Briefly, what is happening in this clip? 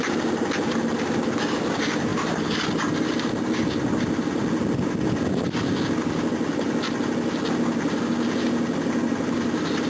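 An engine running steadily with an even low hum, with a few light knocks now and then.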